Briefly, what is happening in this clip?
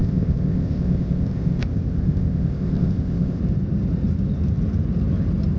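Cabin noise of a Boeing 737-700 taking off and climbing out: its CFM56-7B turbofans at takeoff thrust and the rush of air make a loud, steady rumble with a faint steady hum above it.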